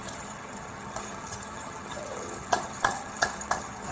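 Ghee sizzling as chopped dry fruits fry in it, in a well in roasted wheat flour in a metal kadhai. From about two-thirds of the way in, a metal spatula stirs them, clicking against the pan about three times a second.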